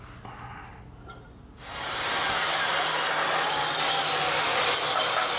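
Angle grinder with a flap disc grinding the end of an aluminum pipe, cleaning up a fish-mouth cope. It starts about two seconds in and runs steadily.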